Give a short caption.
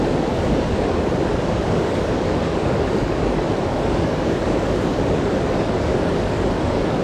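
Steady rushing of a stream's flowing water over rocks.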